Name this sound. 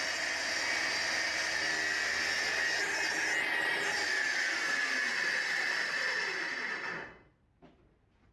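circular saw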